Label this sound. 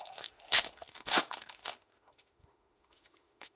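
foil wrapper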